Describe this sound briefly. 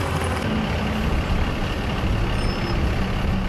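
Heavy diesel trucks running in steady freeway traffic, a continuous low engine rumble under road noise.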